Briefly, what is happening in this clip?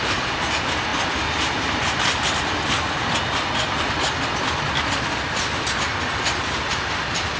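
Conrail freight train's cars rolling steadily past, with the wheels clattering and clicking over the rails.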